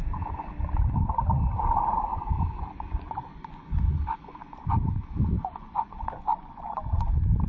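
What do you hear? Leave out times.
Muffled underwater sound of snorkelling over a reef: water gurgling and sloshing against the camera, with irregular low thumps and rumbles and a steady mid-pitched hum that swells and fades.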